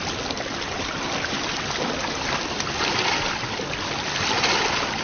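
Small sea waves washing and lapping against the rocks of a stony shoreline, a steady wash that swells a little around the middle, with wind buffeting the microphone.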